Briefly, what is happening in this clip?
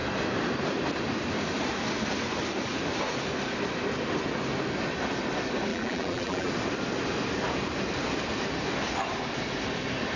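A freight train's cars rolling past at speed, a steady, unbroken rumble and clatter of steel wheels on the rails. The consist is a mix of open hoppers, covered hoppers and coil cars.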